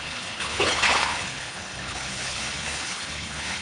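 Minced beef and basil stir-fry sizzling in a hot wok while a wooden spatula stirs and scrapes it, with a louder scrape of the spatula across the pan about a second in.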